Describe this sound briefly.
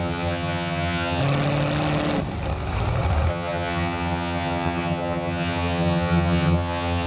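Demolition derby car's engine with open header pipes through the hood, revving up and dropping back again and again as it is driven hard.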